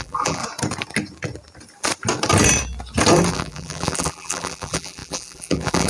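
Eating sounds: fingers mixing rice and fish curry on plates, chewing and lip smacks, as many small clicks and wet noises. A louder thump comes about two seconds in, with another louder sound just after.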